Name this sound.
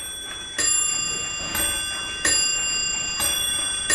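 mantel clock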